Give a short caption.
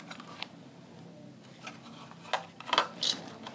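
Light clicks and scrapes of plastic parts being handled as the motherboard of a JBL Charge 3 speaker is slid out of its plastic housing.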